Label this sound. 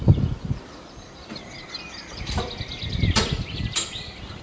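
wind and birds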